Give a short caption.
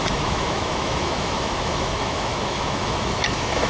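Heavy thunderstorm rain pouring steadily, a dense even hiss, broken by four sharp short clicks or knocks spread through it.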